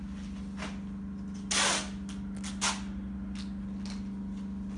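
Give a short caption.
Workshop background.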